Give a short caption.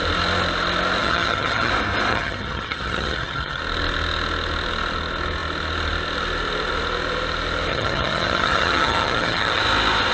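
Go-kart engine running as the kart laps the track, its pitch rising and falling over and over as the driver comes off and back on the throttle through the corners. It is heard from a camera mounted on the kart.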